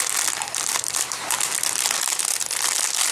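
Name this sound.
play mat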